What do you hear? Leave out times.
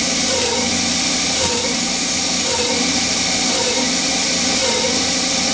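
Hercus PC200 benchtop CNC lathe turning 6061 aluminium, with a Noga air mister hissing steadily at the cutting tool and an air compressor running.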